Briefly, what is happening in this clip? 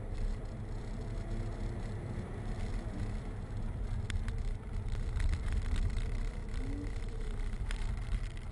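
Porsche flat-six engine heard from inside the cabin under hard driving, over heavy road and wind rumble. The engine note climbs several times and falls back between.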